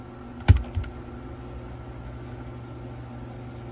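Two sharp mechanical clicks a little under a second in, from the piano-key buttons of a Radio Shack CTP-92 cassette player being pressed, over a steady low hum and hiss.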